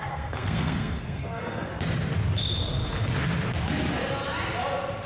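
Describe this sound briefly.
Volleyball being served and played in a rally in a gym: several sharp smacks of hands and arms on the ball, echoing in the hall, with voices calling out between hits.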